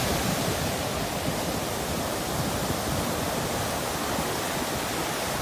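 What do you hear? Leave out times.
Ocean surf: waves breaking and foam washing up the beach in a steady rush, with gusts of wind rumbling on the microphone.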